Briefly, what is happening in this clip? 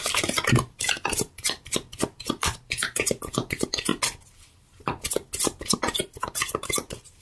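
A deck of tarot cards being shuffled by hand: fast, irregular card-on-card slaps and clicks in two long runs.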